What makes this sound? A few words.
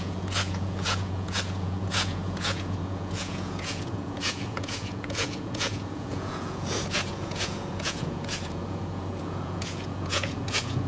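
brush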